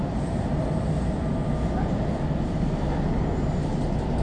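Steady low rumble inside a moving WMATA Metrorail 3000-series railcar, the noise of its wheels on the rails and its running gear.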